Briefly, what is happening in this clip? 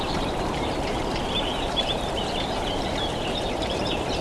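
Steady wind and road noise from travelling along the road, with scattered short high chirps above it.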